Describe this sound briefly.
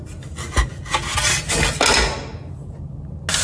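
Hand tools and a metal skid plate being handled against a motorcycle's underside: scattered clinks, scrapes and short metal knocks.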